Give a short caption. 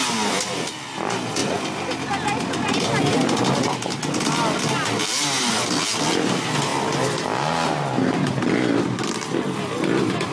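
Enduro dirt-bike engines revving, with the revs rising and falling repeatedly as riders work the bikes over large logs, mixed with steady crowd chatter.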